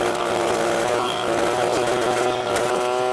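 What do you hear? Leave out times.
Echo ES-250 Shred 'N Vac's small two-stroke engine revving up to full throttle in vacuum mode, sucking leaves up through the hose.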